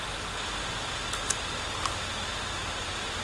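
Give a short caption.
Computer mouse clicking several times at irregular intervals.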